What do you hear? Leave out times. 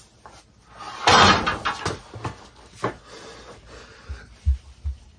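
Strap side-pressure pull on a cable weight-stack machine. Low knocks and clanks come from the stack and cable.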